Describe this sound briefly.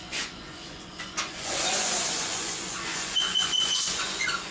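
Window blind being raised.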